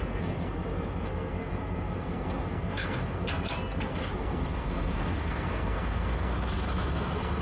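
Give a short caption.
Diesel-electric road locomotive running steadily.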